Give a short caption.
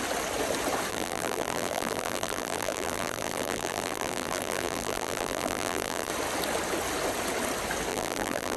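Brook babbling steadily: a continuous rush and gurgle of running water, with a few brief splashes standing out here and there.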